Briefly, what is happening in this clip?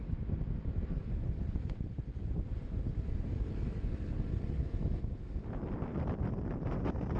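Wind buffeting the camera microphone of a moving sport motorcycle, over the low rumble of the bike running at road speed.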